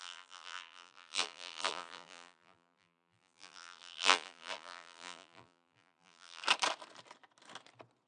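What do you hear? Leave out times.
Trading card packs being torn open one after another.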